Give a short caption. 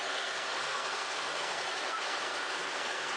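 An antique Allis-Chalmers farm tractor's engine running steadily as the tractor rolls slowly past, with crowd chatter mixed in.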